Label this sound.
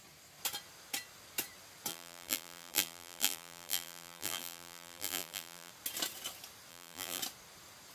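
hammer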